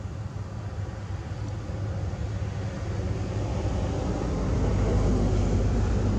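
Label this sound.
ambient noise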